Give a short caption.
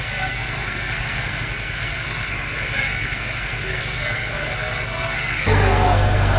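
Steady low rumble of an idling diesel locomotive.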